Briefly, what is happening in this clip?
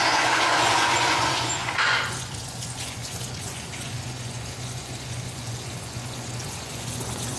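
Toilet flushing in a small tiled restroom.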